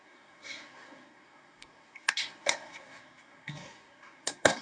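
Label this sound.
screwdriver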